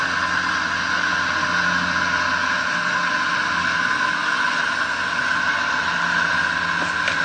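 Radio-controlled scale construction models running: a steady high electric whine of motors and gearing, with a low engine-like hum underneath.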